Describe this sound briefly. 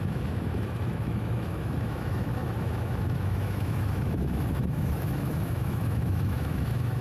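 Motorcycle engine running steadily as the bike rides along in traffic, with a constant loud rush of road noise.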